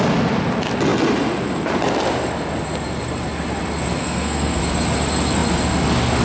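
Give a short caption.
A steady low rumble with a handful of scattered firework bangs.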